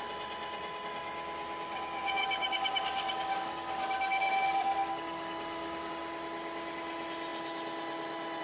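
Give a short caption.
A 12-volt drill motor turning a threaded rod to lower a coop door, running with a steady whine.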